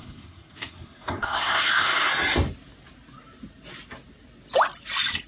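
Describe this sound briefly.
Water poured from a glass measuring cup into a frying pan.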